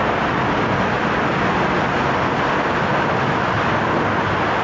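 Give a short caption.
Twin jet engines of an Airbus A319 at takeoff climb power, a steady roar with a faint whine on top as the airliner climbs away.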